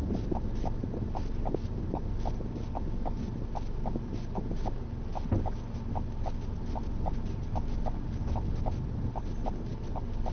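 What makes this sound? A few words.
ticking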